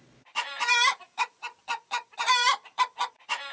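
Chicken clucking: a quick run of short clucks starting about half a second in, broken by three longer drawn-out calls about a second and a half apart.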